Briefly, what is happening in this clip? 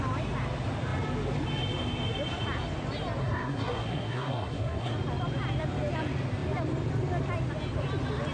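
Busy city street ambience: a steady rumble of motorbike and car traffic, with voices of people around.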